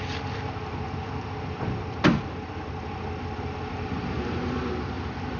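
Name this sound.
car horn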